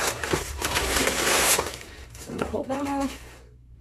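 Thin clear plastic protective film rustling and crackling as it is handled on the face of an LED light pad, for about the first two seconds.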